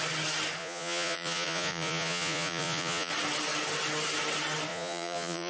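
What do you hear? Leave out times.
DeWalt random orbital sander running on a dented tin car grille: a steady motor whine with the hiss of the pad on the metal, dipping briefly a few times as the sander is moved.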